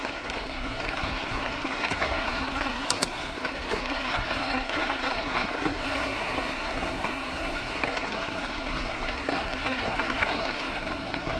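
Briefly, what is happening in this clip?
Mountain bike rolling along a dirt road: a steady rush of tyre and wind noise.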